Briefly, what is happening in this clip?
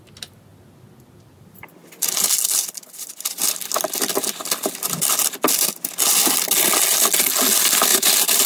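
Close crinkling and scraping handling noise, in irregular stretches.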